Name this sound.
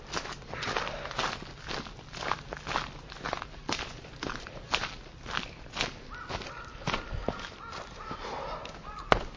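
footsteps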